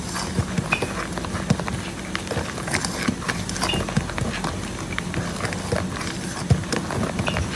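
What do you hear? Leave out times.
Wire whisk stirring dry chickpea-flour mix in a glass bowl: a faint, irregular run of light ticks and scrapes as the wires hit the glass and drag through the powder.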